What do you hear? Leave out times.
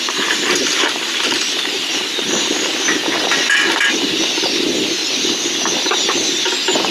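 Outdoor bush ambience: faint bird chirping over a steady hiss.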